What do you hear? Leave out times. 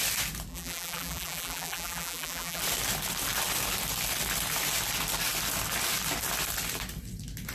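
Clear plastic zip bags of diamond painting drills crinkling and rustling as they are handled and shaken.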